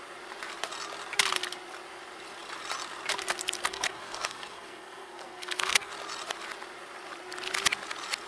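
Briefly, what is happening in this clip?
Homemade crank-and-piston can crusher, built on a converted meat slicer, flattening aluminium drink cans one after another.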